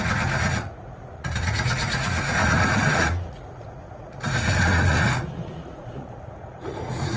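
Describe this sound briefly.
Hook tool cutting the outside of a spinning wooden cup blank on a Japanese-style lathe.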